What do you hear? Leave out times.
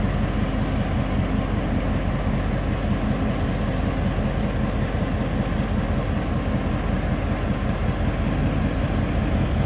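Taiwan Railways R100-class diesel-electric locomotive pulling out under power with a train of passenger cars and passing close by, its diesel engine a steady low drone.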